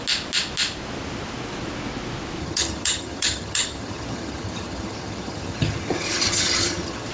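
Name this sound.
paintbrush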